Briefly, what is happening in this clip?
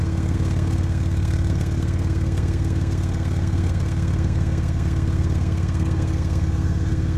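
Motorcycle engine running steadily at cruising speed while riding, heard from a bike-mounted camera, with a few brief dips in the low rumble as the throttle eases.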